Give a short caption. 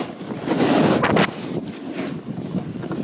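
Wind rushing over the microphone while snowboarding downhill, mixed with the board sliding and scraping over packed snow.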